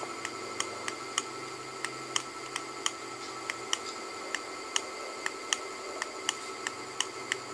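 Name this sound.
clicks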